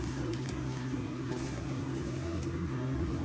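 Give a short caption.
Engine running steadily with a low, even hum.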